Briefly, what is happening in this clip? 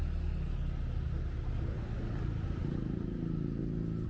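Street traffic: cars and buses running along the road with a steady low engine drone.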